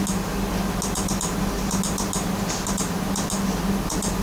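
Computer keyboard keys clicking, about twenty sharp clicks at uneven spacing, some single and some in quick pairs, over a faint steady hum.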